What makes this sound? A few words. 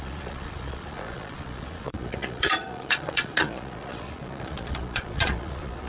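ratchet wrench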